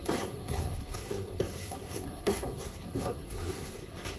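Spatula scraping and tapping across a nonstick frying pan as semolina is stirred while it dry-roasts over low heat. It is a faint, irregular scraping with occasional sharper taps, the clearest shortly after the start and about halfway through.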